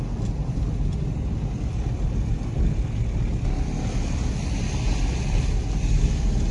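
A car driving slowly along a paving-stone road, heard from inside the cabin: a steady low rumble of tyres and engine, with a faint hiss that rises a little about halfway through.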